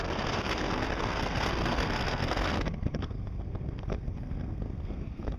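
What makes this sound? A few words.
wind noise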